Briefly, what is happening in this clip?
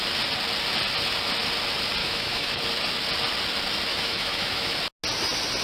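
Steady rushing hiss of water churning and bubbling in an ultrasonic cleaning tank driven by a microbubble-generating liquid-circulation system, with a faint steady tone underneath.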